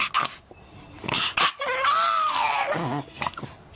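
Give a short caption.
A dog giving two drawn-out, high-pitched cries.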